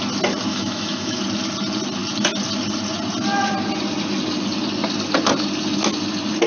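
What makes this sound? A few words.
washing machine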